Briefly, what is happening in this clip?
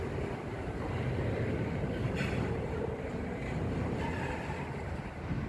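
Double-stack intermodal freight train's well cars rolling past on the rails, a steady rumble and rattle of wheels and loaded cars.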